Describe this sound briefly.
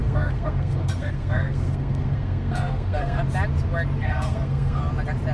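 A woman talking over a steady low hum.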